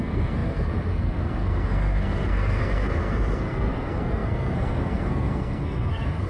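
Road traffic passing close by on a busy highway: heavy trucks and motorcycles going by, a steady low rumble of engines and tyres that swells about two seconds in and eases off again.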